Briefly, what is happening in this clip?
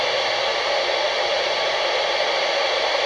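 Steady FM static hiss from a handheld amateur radio's speaker on the 29.6 MHz channel, the noise of an empty channel between stations' transmissions.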